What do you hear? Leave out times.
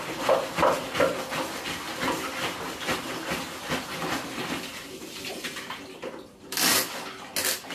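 Water sloshing and splashing during cleaning.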